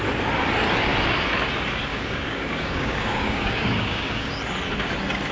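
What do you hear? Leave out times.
1/8-scale electric on-road RC cars racing on asphalt.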